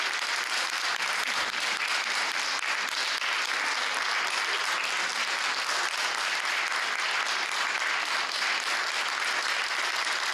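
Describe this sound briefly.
Audience applauding steadily.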